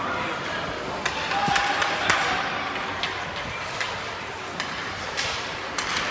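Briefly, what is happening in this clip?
Ice hockey game in a rink.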